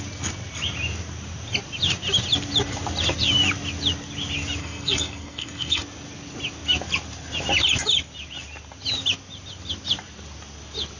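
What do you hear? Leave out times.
Chickens clucking and giving short high calls while pecking feed from a metal bowl, with many sharp clicks of beaks striking the bowl.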